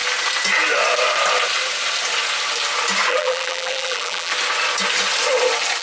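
Fried potatoes with mushrooms and chopped tomatoes sizzling in a frying pan as they are stirred, with small clicks and scrapes of the metal utensil against the pan.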